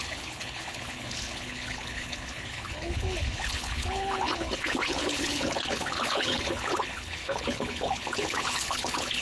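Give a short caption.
Water trickling steadily into a fish tank.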